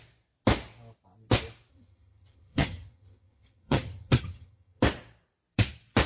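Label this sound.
bamboo tamper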